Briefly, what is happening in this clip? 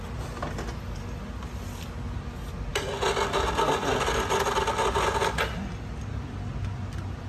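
AC hose crimping machine being worked to crimp a fitting onto an air-conditioning hose.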